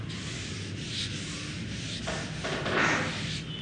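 Chalk scratching on a chalkboard in several strokes as something is written on the board, growing louder near the end.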